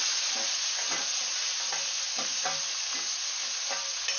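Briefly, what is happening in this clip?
Cooked amaranth (cholai) greens tipped into hot mustard-oil tadka in a steel kadhai.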